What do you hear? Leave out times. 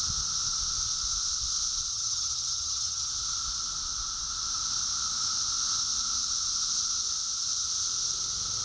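Dense chorus of 17-year periodical cicadas: a steady, unbroken high-pitched hiss with a droning tone held beneath it.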